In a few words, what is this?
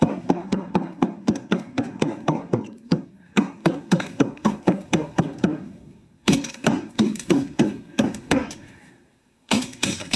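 frost scraping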